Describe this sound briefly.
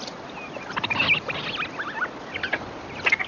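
Clusters of short, high chirping animal calls, several times over, above the trickle of water.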